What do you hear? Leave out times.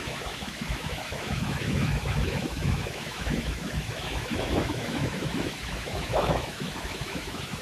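Noccalula Falls roaring, heard from the rock shelter behind the falling water: a loud, steady rush of water with uneven low rumbling surges.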